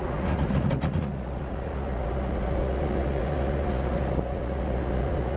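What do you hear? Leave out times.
Bobcat T770 compact track loader's Kubota five-cylinder diesel running steadily.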